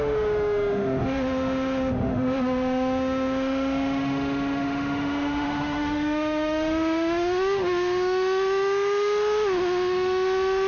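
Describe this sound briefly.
High-revving engine of an F1000 open-wheel race car, a 1000 cc motorcycle-type engine, heard from on board at racing speed.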